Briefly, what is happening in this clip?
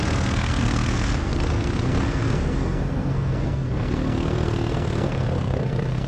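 Off-road vehicle engines running steadily: the Ural truck driving among quad bikes.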